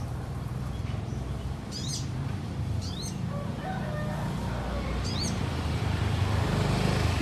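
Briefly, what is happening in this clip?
Little spiderhunter (sogon) giving repeated short, sharp high chirps.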